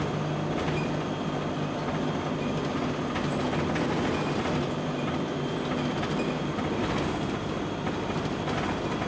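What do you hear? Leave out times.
Cummins ISC diesel engine of a Dennis Dart SLF single-deck bus, heard from inside the saloon while the bus is under way.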